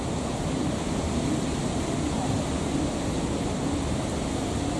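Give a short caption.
Steady loud rushing noise of wind buffeting the microphone, flat in level throughout.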